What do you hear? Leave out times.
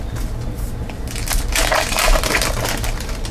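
Foil wrappers of baseball card packs being torn open and crinkled by hand.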